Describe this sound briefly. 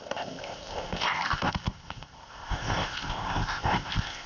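Water sloshing and gurgling heard underwater around a swimming snorkeler, with a low rumble and many irregular dull knocks.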